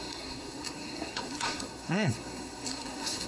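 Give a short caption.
Cooking utensils clicking and scraping against pans as sauces are stirred on the stove.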